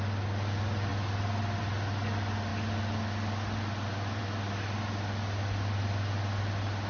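Large electric pedestal fans running: a steady low motor hum with an even rush of air. A dull thump at the very start.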